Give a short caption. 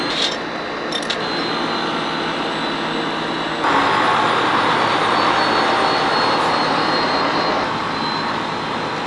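Engine of a large crane truck running steadily.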